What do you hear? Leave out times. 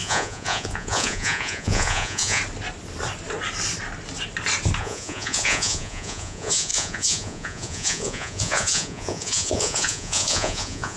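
Boston terrier puppy and a larger Boston terrier playing together over a rope toy: a busy string of short, irregular clicks, scuffles and dog noises.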